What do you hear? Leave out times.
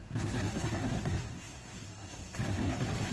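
Freight train of covered hopper cars rolling past.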